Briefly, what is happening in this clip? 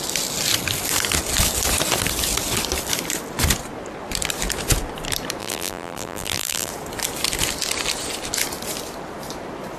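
Adhesive bandage wrapper being torn open and its paper backing peeled off.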